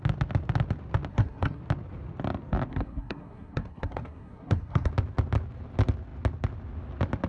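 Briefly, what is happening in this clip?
Aerial fireworks display: a single bang.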